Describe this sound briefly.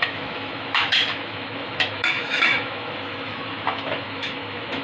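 A plastic spoon scrapes and taps against a plate as small fried gram-flour phulkiyan (boondi) are pushed off it into a steel bowl of yogurt.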